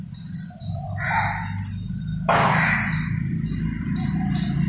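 Birds outside: a crow cawing and small birds chirping over and over, under a low steady hum. A short burst of noise about halfway through is the loudest sound.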